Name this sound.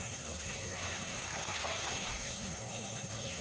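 ambience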